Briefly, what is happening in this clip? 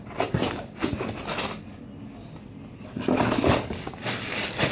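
Plastic rustling and crinkling in irregular bursts from hands handling parts close to the microphone, with short quieter pauses between bouts.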